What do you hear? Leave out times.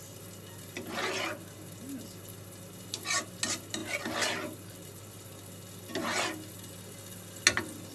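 Metal ladle stirring thick white sauce with melting cheese in a nonstick frying pan, in intermittent bouts of scraping and clatter against the pan over a steady low hum.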